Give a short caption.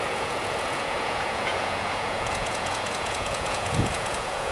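Passenger train rolling past: the coaches of a blue-train sleeper behind three ED76 electric locomotives, a steady running noise with some clickety-clack of wheels over the rails.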